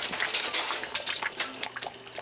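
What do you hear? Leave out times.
Spatula stirring food in a pot on the stove.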